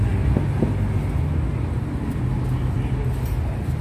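Daewoo Nexia's 1.6-litre 16-valve E-TEC four-cylinder engine idling steadily, with two light clicks from the throttle-body fittings under a second in.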